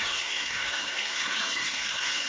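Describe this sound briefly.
Hand-cranked ice auger boring into river ice: a steady scraping grind as the spiral steel blades are turned and cut down through the ice.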